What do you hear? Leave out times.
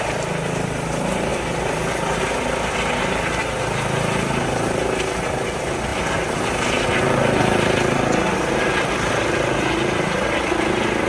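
Eurocopter EC135 air-ambulance helicopter lifting off and climbing away, its rotor and twin turbine engines running loud and steady.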